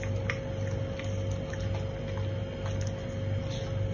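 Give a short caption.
Indian Spitz dog eating a soft sweet laddoo mash off a steel plate: a few faint, scattered clicks and licks over a steady low hum.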